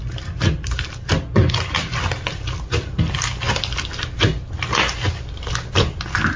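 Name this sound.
slime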